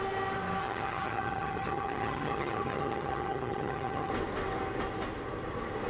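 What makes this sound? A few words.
train horn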